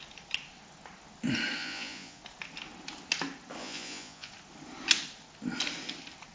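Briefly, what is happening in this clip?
Several heavy breaths, huffing and puffing, from a man straining at close work, with sharp light metal clicks and taps from the double-row timing chain and its bolts being handled on a Jaguar E-Type engine.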